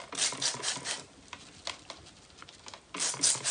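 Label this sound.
spray bottle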